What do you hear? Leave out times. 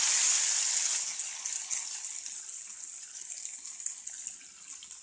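Boiled chicken pieces tipped into hot oil in a pan, setting off a loud sizzle.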